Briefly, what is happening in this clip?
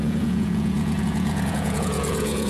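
Sand drag buggy's engine running hard.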